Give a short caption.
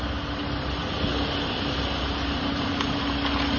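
An engine running steadily at idle, with a constant low rumble and an even hum.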